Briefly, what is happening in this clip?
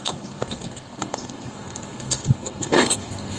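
Scattered small clicks, taps and clatter of hand tools and a component being handled on a workbench while a replacement power MOSFET is fitted into a switch-mode power-supply board.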